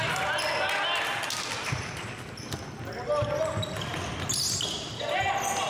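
Basketball dribbling and bouncing on a hardwood gym floor, with repeated thuds, while players call out in the echoing hall.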